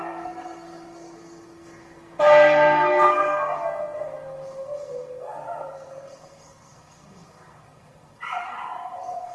Via Bossi, Pavia, Italy - Another concert for bells and dog
Sunday concert from the same church and the same dog
4 November 2012